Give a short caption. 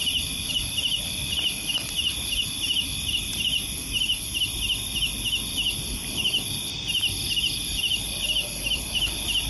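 Night insect chorus: a steady high-pitched trilling of crickets and other insects.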